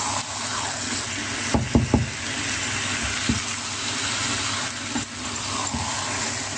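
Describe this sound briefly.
Marinated chicken sizzling in oil in a nonstick wok with a steady hiss while it is stirred and turned with a wooden spatula, mixing in ginger-garlic paste.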